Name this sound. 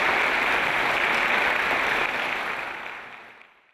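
audience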